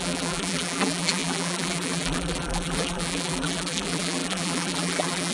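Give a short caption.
Steady hiss of wind and sea water around a small outrigger fishing boat, with a few faint scattered ticks.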